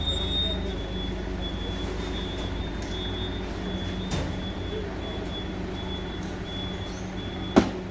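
A steady low engine hum, with a faint high squeak repeating two to three times a second and one sharp click near the end.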